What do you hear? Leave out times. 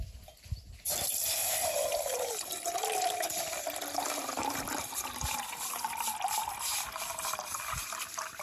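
Water poured from a plastic bottle into a metal camping pot, in two long pours.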